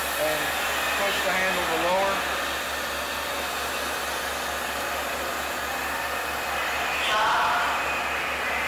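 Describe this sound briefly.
Vacuum tube lifter running: a steady loud rush of air drawn through the suction tube by its vacuum blower, over a steady low motor hum.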